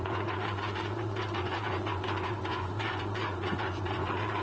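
Electric concrete mixer running: its motor gives a steady hum under a constant rattle from the belt drive and turning drum. The slipped drive belt has just been refitted and re-tensioned, and the mixer is running normally.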